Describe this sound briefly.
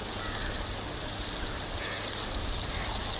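Whole fish shallow-frying in oil in a wide iron pan, a steady sizzle.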